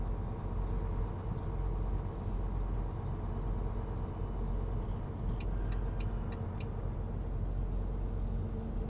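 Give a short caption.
Volvo semi truck cruising on the highway: a steady, loud low drone of the diesel engine and road noise as heard inside the cab.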